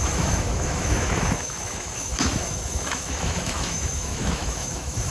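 Footsteps on a debris-strewn concrete factory floor, with one sharp click a little under two and a half seconds in.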